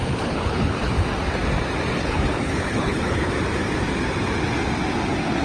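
Ocean surf breaking, with steady wind noise on the microphone.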